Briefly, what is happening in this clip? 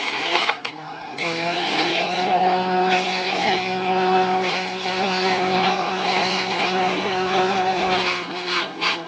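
Forage chopper driven by a 1 hp electric motor from a Shimizu water pump through a V-belt, running with a steady humming whine and the noise of its blades cutting leafy green branches fed in by hand.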